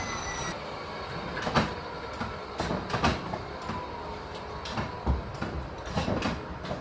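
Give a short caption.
An electric cut-off saw winding down.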